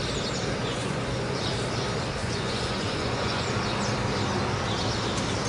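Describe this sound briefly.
Steady low drone of a passing container ship's engines, an even hum with no change in level. Small birds chirp over it throughout.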